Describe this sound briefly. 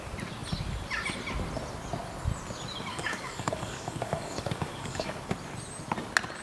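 Hoofbeats of an Anglo-Arabian mare cantering and jumping fences on a sand arena: irregular dull thuds.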